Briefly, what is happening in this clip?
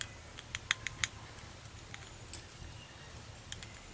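Small sharp clicks and taps of a compact camera's plastic housing and small hand tools being handled during disassembly.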